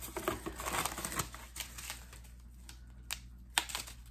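Packaging rustling and crinkling as items are handled and pulled from a subscription box, with a few sharp clicks and taps, the sharpest about three and three and a half seconds in.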